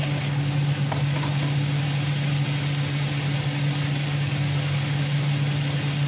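Gourd slices sizzling in oil in a nonstick frying pan, with a spatula moving them now and then. Under the sizzle runs a steady low hum from the electric cooktop.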